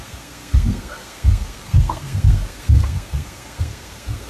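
A series of dull, low thumps at uneven spacing, roughly two a second, with a few faint ticks.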